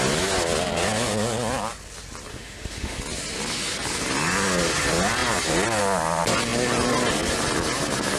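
500 cc motocross bikes racing past, their engines revving up and down in pitch. The sound drops away briefly about one and a half seconds in, then bikes rev past again.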